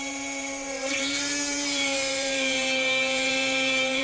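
Dremel rotary tool with a drill bit running at high speed with a steady whine. About a second in, the bit starts cutting into the headlight reflector and a louder hissing grind joins the whine as the hole is drilled.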